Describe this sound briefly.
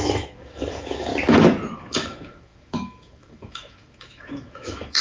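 Slurping and sipping of broth drunk straight from bowls, in several short noisy sips.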